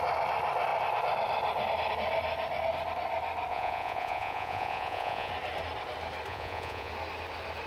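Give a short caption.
Model trains running on the layout.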